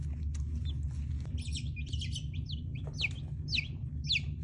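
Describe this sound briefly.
Baby showgirl silkie chicks peeping.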